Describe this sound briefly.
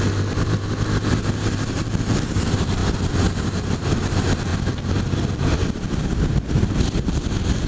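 Honda CG 150 Fan's single-cylinder engine running on the move, under heavy wind rush and tyre hiss on a wet road.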